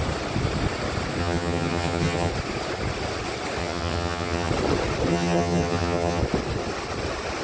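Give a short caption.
Waterfall and rocky creek rushing steadily, with low, irregular buffeting on the microphone now and then.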